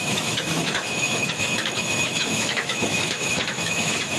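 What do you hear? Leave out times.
Old Lahore-built stationary diesel engine of the Ruston type running steadily, its heavy flywheels turning and belt-driving a wood-cutting band saw. A steady hiss and two steady high tones sit over the engine's even beat.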